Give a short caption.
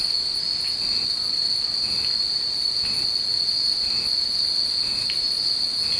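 Japanese fūrin wind chimes hanging in a tree tinkle now and then over a steady, loud cicada chorus.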